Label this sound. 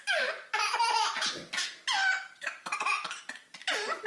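baby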